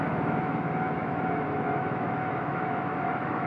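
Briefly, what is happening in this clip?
Railway level-crossing warning alarm ringing steadily at one pitch while an Iyotetsu 3000 series electric train approaches.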